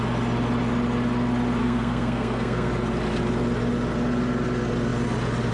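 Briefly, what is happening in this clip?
An engine running steadily at a constant speed, with an even, unchanging pitch.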